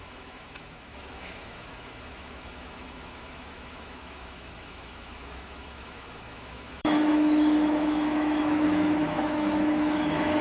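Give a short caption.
Thermwood CNC router running.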